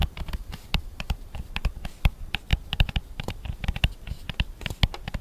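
Stylus tapping and scratching on a tablet screen during handwriting: an irregular run of small clicks, several a second.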